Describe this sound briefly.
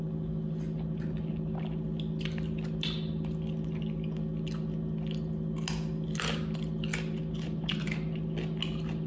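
Someone eating chicken wings: bites and chewing with irregular crunches and wet mouth clicks, a few sharper crunches standing out, over a steady low hum.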